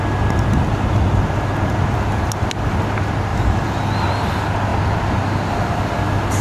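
Steady low rumble of vehicle traffic, with a couple of faint clicks about two and a half seconds in.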